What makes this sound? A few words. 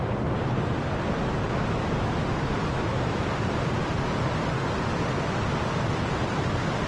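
waterfall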